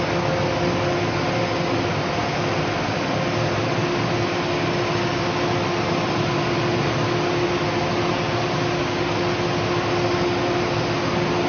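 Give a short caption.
A fan or blower running steadily: an even rushing noise with a constant hum, unchanging throughout.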